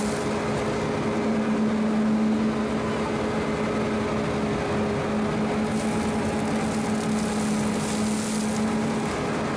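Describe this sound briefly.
Fendt 720 Vario tractor driving a Herder flail mower and suction combination as it mows a ditch bank: a steady mechanical drone with a held tone running through it. Surges of hiss rise and fall a few times.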